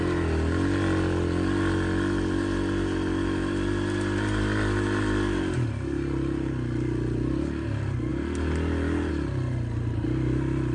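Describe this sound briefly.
Off-road motorcycle engine running under way, its revs rising and falling over and over as the throttle is worked.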